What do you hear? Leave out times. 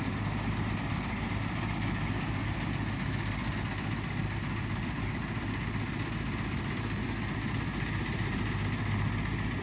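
A tractor's diesel engine running steadily under load, powering a tractor-mounted mini combine harvester as it cuts rice. A strong, even low hum.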